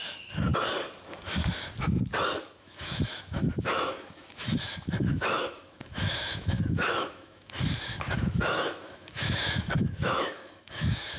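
A person's forceful breaths, sharp and heavy, coming roughly once half a second in time with repeated kettlebell swings.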